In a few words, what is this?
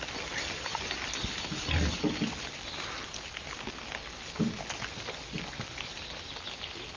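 wild boar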